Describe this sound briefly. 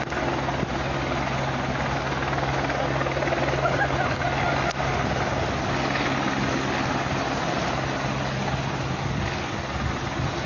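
Police helicopter hovering low: a steady drone of rotor and engine.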